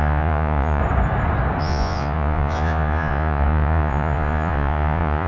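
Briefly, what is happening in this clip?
Steady city ambience: a constant low rumble of distant traffic.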